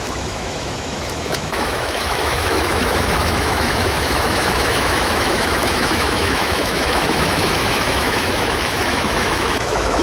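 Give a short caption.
Flood-swollen river water flowing steadily.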